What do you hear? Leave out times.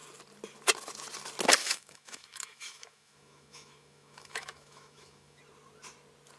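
A sharp clack as a metal spoon is set down.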